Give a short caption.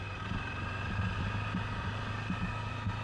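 ATV engine running steadily at low revs.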